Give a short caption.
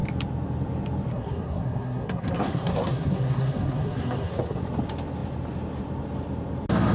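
Car interior noise while driving: a steady engine and road hum with a few sharp clicks.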